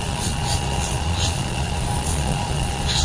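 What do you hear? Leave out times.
Watercolour brush stroking and dabbing on Arches 140 lb watercolour paper.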